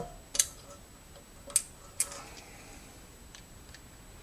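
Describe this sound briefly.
Pliers pressing a small metal pin into a snowmobile choke lever: a handful of light metal clicks and ticks at uneven intervals.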